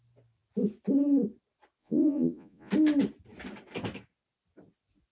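An owl hooting: four low hoots, each rising and falling in pitch, about a second apart. A few short scuffing noises follow.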